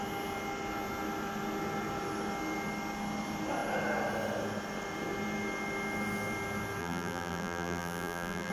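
Steady machine hum holding several constant tones, with a brief rushing noise about four seconds in.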